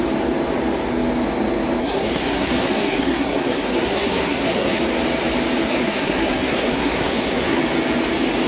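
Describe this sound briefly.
Centrifugal blower running steadily, blowing air through a flow-meter test pipeline: a strong, even hum with a rush of air.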